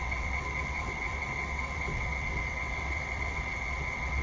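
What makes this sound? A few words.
stand mixer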